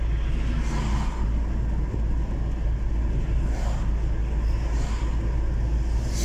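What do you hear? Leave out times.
Steady road and engine rumble of a car driving along a city boulevard, heard from inside the moving car, with a few short knocks scattered through it.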